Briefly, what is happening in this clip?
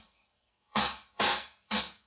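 Hammer driving a small nail into the wooden frame of a board: one lighter tap.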